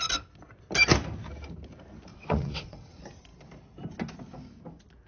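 Exterior compartment door of a bus-conversion motorhome being unlatched by its flush paddle latch and opened: a sharp latch clack about a second in, a second knock about a second and a half later as the door comes open, then a few lighter clicks.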